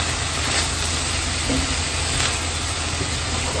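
Ground beef and eggs sizzling steadily in a hot cast iron skillet as they finish cooking dry.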